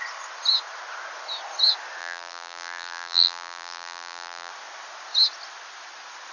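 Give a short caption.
Reed bunting giving its rasping, sparrow-like call, the call typical of autumn migrants.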